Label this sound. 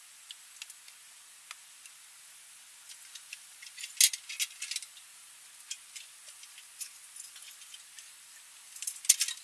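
clicks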